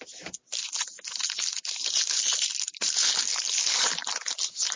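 Foil wrapper of a trading-card pack being torn open and crinkled by hand: dense crackling that builds about a second in, is loudest in the second half and stops just before the end.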